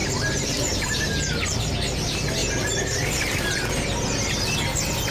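A cage full of trucuk bulbuls and other birds chirping at once, a busy, overlapping stream of short, quick high calls, many of them falling in pitch. Wings flutter against the cage over a steady low hum.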